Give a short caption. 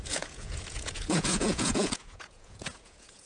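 A hand saw cutting wood in three bouts of quick rasping strokes.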